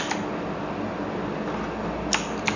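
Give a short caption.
Keys being pressed on a Redragon K586 Brahma mechanical keyboard with Outemu Blue clicky switches: irregular sharp clicks.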